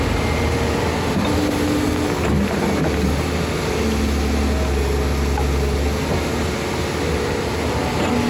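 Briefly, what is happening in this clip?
Doosan excavator's diesel engine running under load, its pitch rising and falling as the hydraulics work.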